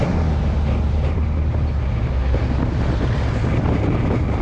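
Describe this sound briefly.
Wind buffeting the microphone over a steady low rumble, as from a moving vehicle.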